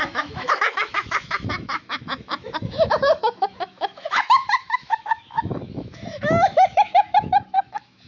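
A woman laughing hard in long runs of quick, high-pitched pulses, breaking off briefly near the end before starting again.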